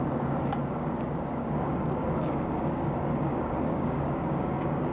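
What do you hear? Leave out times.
Steady jet airliner cabin noise during the approach to landing: a loud drone of engines and airflow, with a thin high whine above it.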